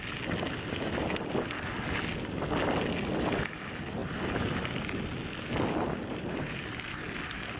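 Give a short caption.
Mountain-bike tyres rolling over a dirt and gravel trail with wind rushing on the microphone.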